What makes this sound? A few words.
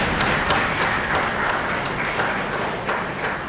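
crowd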